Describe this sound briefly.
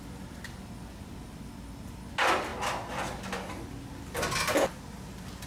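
Thin metal flashing being handled and pressed into place.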